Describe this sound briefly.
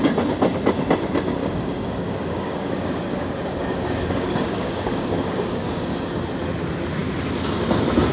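Freight train cars rolling past close by, wheels clacking over the rail joints.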